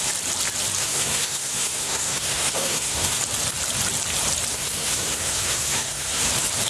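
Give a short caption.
Heavy rain pouring steadily onto a concrete slab and into puddled water on the ground, a dense even hiss of many drops splashing.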